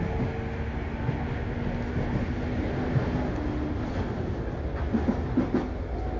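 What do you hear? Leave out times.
Sotetsu new 7000 series EMU running, heard from inside the car above its VVVF inverter: motor and inverter whine over a rumble of wheels on rail.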